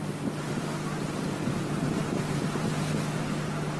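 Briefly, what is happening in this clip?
Pump boat (motorized outrigger bangka) underway, its engine running with a steady, unchanging drone. Water rushes past the hull and wind buffets the microphone.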